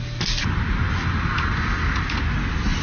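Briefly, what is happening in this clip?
A few sharp clicks and knocks.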